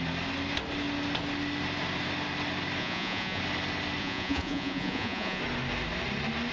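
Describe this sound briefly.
Rear-load garbage truck's diesel engine held at raised revs for its hydraulics, dropping briefly and running back up several times as the packer and cart tipper work, with a few sharp metal clanks.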